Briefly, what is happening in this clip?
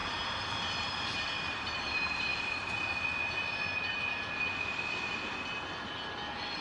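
Freight train rolling slowly through a curve, its steel wheel flanges squealing against the rail in several steady high tones over the rumble of the cars.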